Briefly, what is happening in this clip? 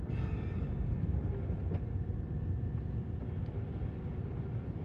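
Car cabin noise while driving slowly on a dirt and gravel track: a steady low rumble of tyres and engine, with a few faint clicks and knocks.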